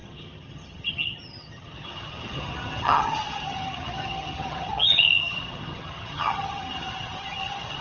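Bird calls: faint high chirps, then long whistles that slide down and hold, one about two and a half seconds in and another near the end, with a sharper, higher call between them, over steady street noise.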